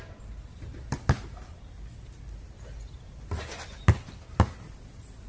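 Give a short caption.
Basketball shooting practice: the ball thumps on the asphalt court, rebounds off the hoop and is caught, making several separate sharp thuds.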